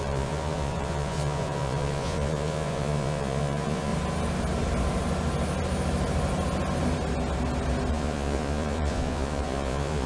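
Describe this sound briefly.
Scania L94UB bus with a ZF automatic gearbox, heard from inside the saloon, pulling hard.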